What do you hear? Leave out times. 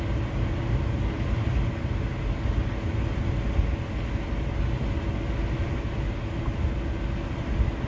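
Steady road and engine noise inside a Volkswagen Eurovan's cabin while it cruises along a highway: a low, even tyre and road rumble with a faint steady hum over it.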